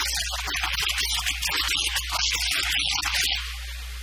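A man speaking in a lecture, over a steady low electrical hum and hiss in the recording.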